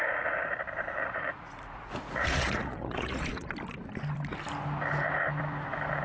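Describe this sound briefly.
A scuba diver carrying twin cylinders jumps into a lake.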